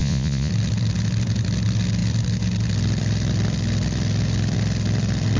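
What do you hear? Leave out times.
Top Fuel dragster's supercharged nitromethane V8 idling on the starting line, a loud, steady, even note that holds without revving.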